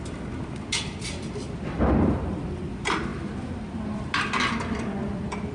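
Handling noise in a quiet room: a few sharp clicks and light clinks, and one dull thump about two seconds in.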